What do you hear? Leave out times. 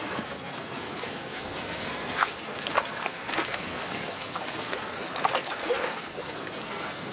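Water splashing and trickling steadily, with many small sharp splashes scattered through it.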